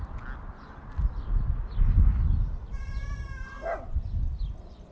a farm: our little friends, and cars
Province of Teramo, Italy